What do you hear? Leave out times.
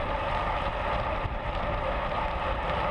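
Steady rush of wind over the microphone, mixed with tyre noise on asphalt, from a camera moving with a road bicycle at racing speed.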